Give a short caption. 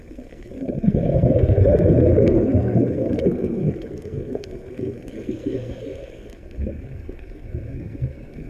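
A scuba diver's breathing through a regulator.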